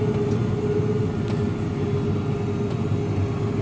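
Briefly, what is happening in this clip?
Fendt tractor running steadily, heard inside the cab: an even mechanical drone with a steady whine held at one pitch.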